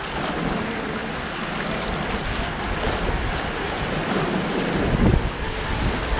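River rapids rushing around a canoe, a steady noise of fast water, with wind buffeting the microphone; the wind rumbles louder about four and a half seconds in.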